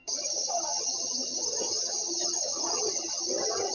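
Steady high-pitched insect chorus buzzing, starting suddenly about a quarter second in, with faint distant voices murmuring underneath.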